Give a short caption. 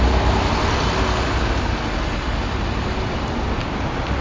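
A vehicle engine accelerating hard, its pitch climbing in repeated rising sweeps as it goes up through the gears, over steady city traffic noise.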